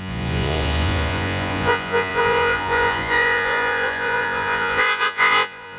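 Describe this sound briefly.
Passing cars honking their horns.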